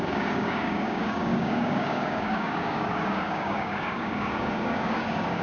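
Several demo race trucks running hard around the track together, their engines making a steady, loud mix.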